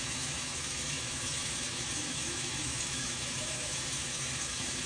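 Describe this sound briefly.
Steady hiss of water running from a bathroom sink tap.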